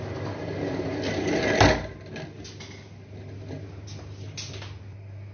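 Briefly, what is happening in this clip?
A rubber-band-powered three-wheeler with CD wheels rolls across a hard floor, its rumble growing louder as it comes closer.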